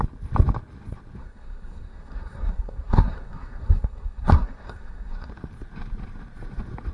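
Mountain bike ridden fast over a dirt trail, heard through a handlebar-mounted camera: a rattling rumble from the tyres and frame, broken by sharp knocks as the bike hits bumps, the loudest a little after halfway.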